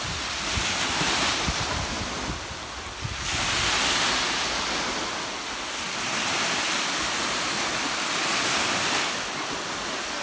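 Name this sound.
sea waves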